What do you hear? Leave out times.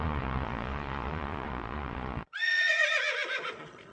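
Steady outdoor background noise.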